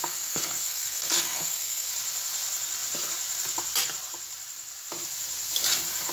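Cooked dal and sugar for puran sizzling in a pan while being stirred with a metal spatula. The spatula scrapes and knocks against the pan sharply three times, about a second in, in the middle and near the end.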